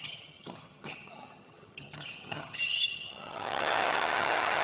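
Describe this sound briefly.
Tennis ball struck by rackets in a quick exchange of shots, with shoes squeaking on the indoor hard court.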